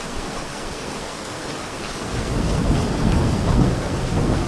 Soundscapes > Nature
Summer rainstorm with thunder
Heavy rain on tarmac with thunder, a couple of cars pass by on wet road.
thunderstorm, nature, rainstorm, rain, thunder, weather, lightning, storm, field-recording